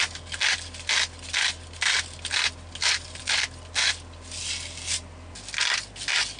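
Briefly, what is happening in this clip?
Kitchen handling in a camper van: irregular knocks, clatter and scrapes as things are moved about and taken from a portable fridge.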